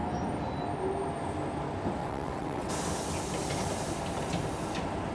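Running noise inside a city bus, steady engine and road rumble, with a loud hiss of compressed air about three seconds in that lasts some two seconds.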